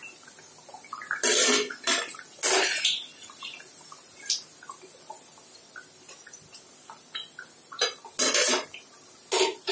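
Wire spider strainer clanking against the rim of a steel kadhai and a steel plate as fried alu vadi are lifted out of hot oil. A few sharp metallic knocks come in two clusters, about one and a half to two and a half seconds in and again near the end, with faint crackling of the frying oil between.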